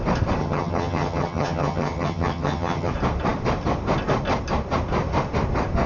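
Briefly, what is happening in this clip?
Frisco 1630, a 2-10-0 Decapod steam locomotive, chuffing in a fast, even rhythm as it works hard hauling a heavy freight train of 135 empty cars, heard close up from its tender.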